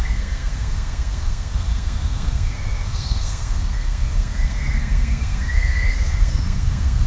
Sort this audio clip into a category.
Soundscapes > Nature